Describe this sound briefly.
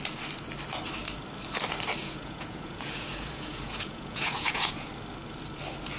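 Thread being pulled out of and pressed into the slits of a cardboard kumihimo disc, with fingers rubbing and turning the cardboard: faint, irregular scratchy rasps and light ticks.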